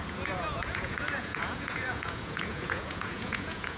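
Steady high-pitched drone of an insect chorus, with many short sharp chirps scattered through it and faint distant voices.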